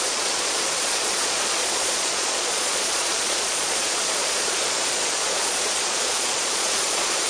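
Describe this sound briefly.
Waterfall of two thin streams falling down a basalt cliff into a plunge pool: a steady, even rush of falling and splashing water, with little deep rumble.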